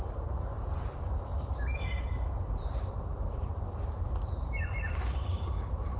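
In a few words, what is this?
animal call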